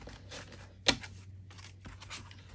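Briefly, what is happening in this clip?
Plastic keys of a desktop calculator being pressed to enter a sum: short clicks.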